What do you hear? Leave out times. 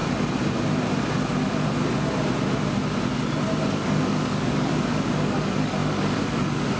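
Honda V12 Formula One engine idling steadily, an even low hum that holds one pitch.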